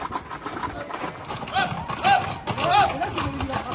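Hooves of a group of Camargue horses clattering on the paved road as they run. About two seconds in, several short high-pitched shouts from people ring out in quick succession over the hoofbeats.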